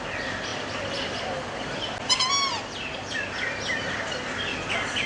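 Many birds chirping and calling at once, a steady mixed chorus of short chirps and pitch glides. About two seconds in, one louder call rises and then falls in pitch.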